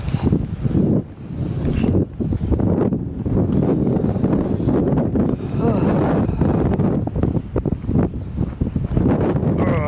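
Wind buffeting a GoPro action camera's microphone in uneven gusts, a low rumbling rush that rises and falls.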